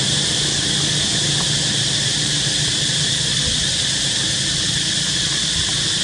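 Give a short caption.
Steady high-pitched drone of insects.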